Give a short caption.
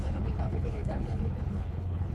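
Auto-rickshaw engine and road noise heard from inside the open passenger cabin as a steady low rumble while riding.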